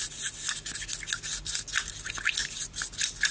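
Paintbrush stirring a pigment sludge wash in a small glass jar: irregular light clicks and scrapes, several a second, as the brush knocks and drags against the glass.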